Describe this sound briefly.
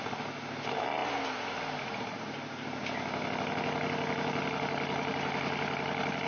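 Bentley Continental GT exhaust: the engine is blipped up and down several times in quick revs.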